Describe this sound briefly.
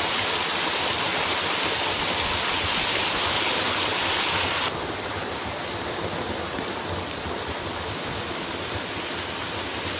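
Steady rush of a small waterfall pouring over rocks into a pool.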